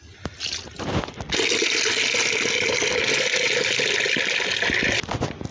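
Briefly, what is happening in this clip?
Water from a tap running into a plastic jug, filling it.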